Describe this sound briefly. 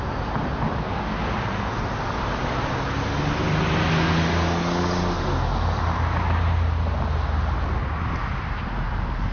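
Traffic and road noise heard from a car driving through city streets: steady tyre and engine rumble.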